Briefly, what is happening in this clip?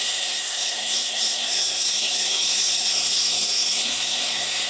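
Cordless drill running steadily with a thin motor whine, spinning a sock-and-polishing-sheet stick inside a hole in a thick acrylic block.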